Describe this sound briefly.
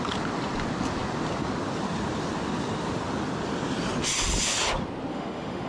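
Shallow rocky stream running steadily over stones.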